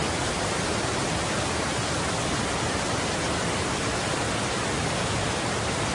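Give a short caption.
Steady rushing roar of a river in flood, swollen by heavy rain, its muddy water churning over wide rapids.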